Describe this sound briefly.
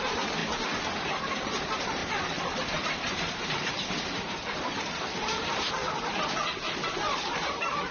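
A caged flock of Rainbow Rooster chickens clucking and calling all together in a steady, dense chorus. The birds are hungry and waiting to be fed.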